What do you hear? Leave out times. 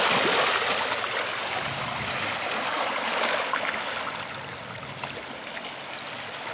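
Ocean surf: waves breaking on a beach and washing up the sand, with the sound of water hissing between them.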